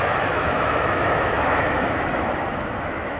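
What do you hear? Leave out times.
Jet engines of a Boeing 737-600 landing.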